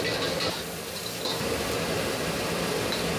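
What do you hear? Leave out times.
Restaurant kitchen clatter.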